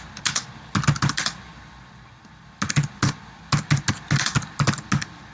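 Computer keyboard keys being typed in two quick runs of keystrokes, with a pause of about a second between them.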